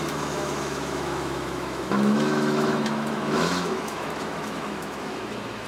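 Race car engine heard from inside the cockpit, running steadily through a turn with road and tyre noise. Its note grows louder and stronger for about two seconds partway through, then settles back.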